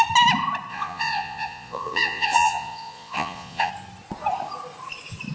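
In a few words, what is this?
animal calls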